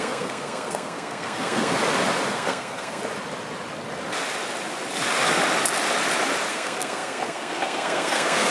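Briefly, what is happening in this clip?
Sea waves breaking and washing up a sandy shore.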